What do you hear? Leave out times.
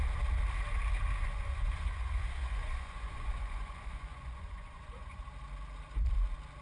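2001 Subaru Impreza 2.5RS flat-four engine running.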